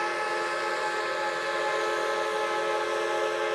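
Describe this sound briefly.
Steam whistles on a line of geared Shay and Climax logging locomotives, blown together as one long held chord of several pitches over steam hiss. The chord sags in pitch briefly a few times before picking up again.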